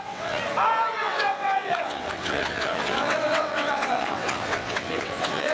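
Onlookers' voices calling out and talking over one another, with many short sharp clicks from about a second in.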